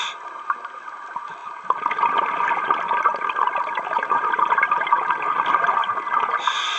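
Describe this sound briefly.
Scuba diver breathing through a regulator underwater.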